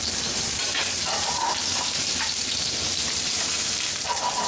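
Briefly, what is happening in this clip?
Butter sizzling and foaming in a hot frying pan of sautéed cèpes (porcini mushrooms), with a metal spoon clicking and scraping against the pan as the mushrooms are basted.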